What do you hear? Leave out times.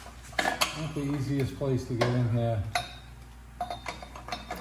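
Ratchet wrench with a deep 15 mm socket clicking in irregular runs, with metal taps and ticks, as it tightens the exhaust ball-flange nuts on a catalytic converter.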